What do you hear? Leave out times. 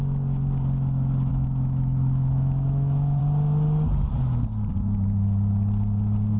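Turbocharged Toyota 1JZ straight-six in a 1936 Morris 8, heard from inside the cabin while driving.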